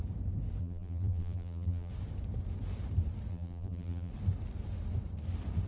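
Heavy tropical-storm rain and wind on a moving car, heard from inside the cabin. A steady low rumble runs under a hiss of rain that swells and fades every couple of seconds.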